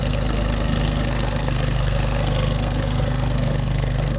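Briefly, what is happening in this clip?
Car engine idling steadily.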